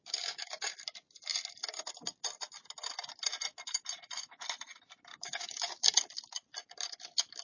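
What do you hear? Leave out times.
Small ceramic shard clicking and grating against the broken rim of a glazed bowl as it is dry-fitted into place by gloved hands.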